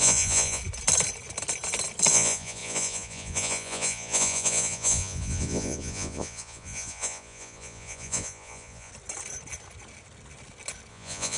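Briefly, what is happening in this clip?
Bicycle with a dog sidecar rolling along: the frame and sidecar rattle and click over the road surface, over a low rumble of tyre and wind noise.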